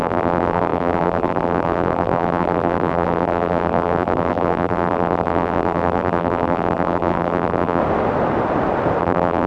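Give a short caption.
Steady soft white noise with the high end rolled off: an even, muffled hiss that never changes.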